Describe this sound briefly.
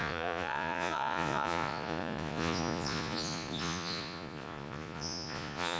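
A basketball bouncing on a hardwood gym court, repeated sharp bounces, amid players' indistinct shouts, all echoing in a large hall.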